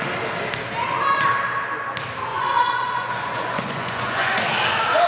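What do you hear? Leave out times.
A basketball being dribbled and bouncing on a hardwood gym floor, with repeated short thuds, over players' and spectators' voices calling out, in a large echoing gym.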